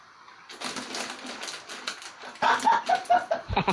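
Dry crackling of a crunchy packet snack for about two seconds, then laughter starting near the middle and building into loud, rhythmic ha-ha-ha bursts near the end.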